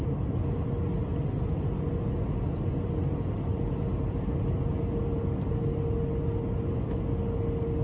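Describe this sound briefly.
Cabin noise of an Airbus A319 on final approach.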